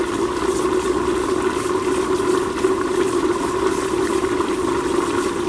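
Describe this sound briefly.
Liquid nitrogen boiling steadily around a metal Cryocup held submerged in a dewar, freezing a specimen in OCT. It makes a continuous, even bubbling hiss with a fine crackle.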